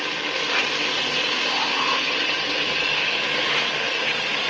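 Aloo gobi (potato and cauliflower) cooking in a pot with a little added water to soften it, giving a steady, even hiss of simmering.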